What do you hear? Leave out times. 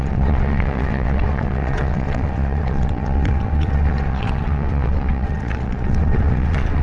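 A kitten eating chunks of wet cat food from a paper plate right at the microphone: quick, irregular chewing and lapping clicks. Under it runs a steady, loud low rumble of wind on the microphone.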